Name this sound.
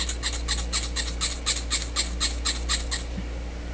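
file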